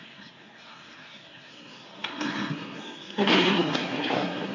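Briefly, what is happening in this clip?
A BMX bike and its rider crashing onto a concrete floor.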